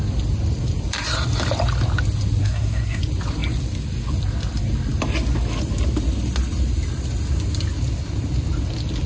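Pot of duck and bamboo-shoot stew in coconut water simmering, with scattered small pops and bubbling over a steady low rumble.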